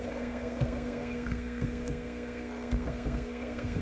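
Steady low electrical hum, with a few faint soft knocks.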